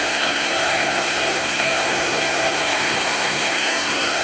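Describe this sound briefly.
Small handheld hair dryer running steadily on high, with a continuous rush of air and a constant motor hum, blowing wet acrylic paint outward across a canvas.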